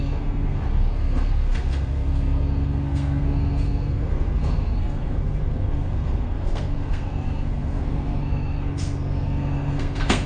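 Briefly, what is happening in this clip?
Inside a Kowloon Motor Bus Alexander Dennis Enviro400 double-decker standing at a stop, the engine runs with a steady hum.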